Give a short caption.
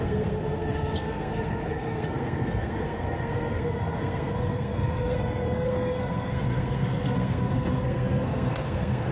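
Dubai Metro train heard from inside the carriage while running.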